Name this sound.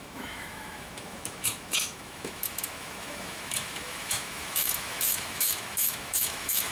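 ratchet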